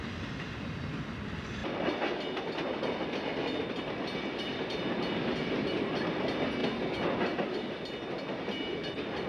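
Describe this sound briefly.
Freight train of coal hopper cars rolling past, a steady rumble of steel wheels on the rails.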